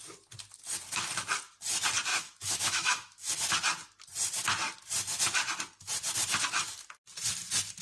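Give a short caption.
Knife shredding a white cabbage on a plastic cutting board.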